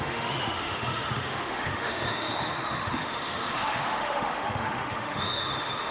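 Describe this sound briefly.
Indoor volleyball rally: the ball being hit.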